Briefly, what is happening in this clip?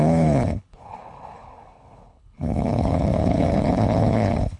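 A kitten snoring in its sleep.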